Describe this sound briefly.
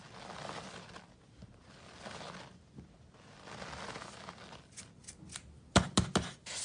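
Hands working through a tub of dry powdered cleanser.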